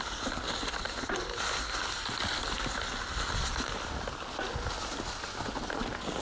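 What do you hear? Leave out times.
Mountain bike rolling over a rough dirt trail: tyres crunching, with many irregular small clicks and knocks from stones and the bike, over a steady wind rumble on the microphone.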